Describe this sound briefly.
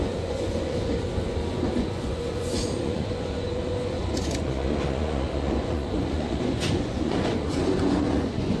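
221 series electric multiple unit accelerating away, heard from behind the driver's cab: its traction motors and gears give a whine that rises steadily in pitch as the train gathers speed.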